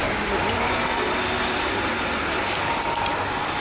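Steady rumble of road traffic and vehicle engines beside a street, with a few light clicks about three seconds in.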